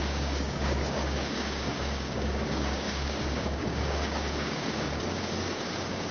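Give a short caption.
Wind buffeting the microphone and the rush of sea water around a boat moving through choppy waves, steady throughout.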